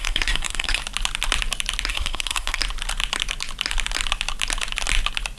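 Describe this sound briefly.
Continuous fast typing on a KBD75 v3.1 custom mechanical keyboard fitted with lubed Gateron X linear switches, a polycarbonate plate, greased stabilisers and PBT keycaps: a dense run of keystroke clicks.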